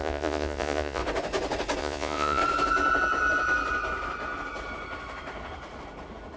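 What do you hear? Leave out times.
A full-size train approaching and passing.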